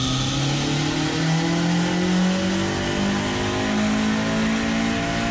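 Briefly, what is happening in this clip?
Mitsubishi Evo turbocharged four-cylinder with a Garrett GTX30 turbo, swapped into a Mitsubishi Starion, pulling under load in a dyno tuning run. Its revs climb steadily the whole time.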